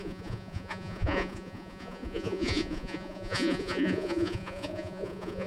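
Domestic racing pigeons cooing softly: low, wavering coos begin about one and a half seconds in and go on repeatedly. A few short knocks or taps fall among them, the loudest a little past halfway.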